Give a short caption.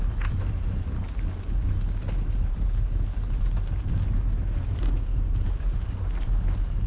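Wind buffeting the microphone of a GoPro on a moving bicycle, a steady heavy low rumble, with a few faint ticks and rattles from the ride.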